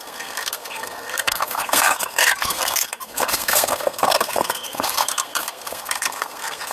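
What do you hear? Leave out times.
Sheet-steel outer cover of a microwave being worked loose and lifted off the chassis: an irregular run of metal clicks, rattles and scrapes.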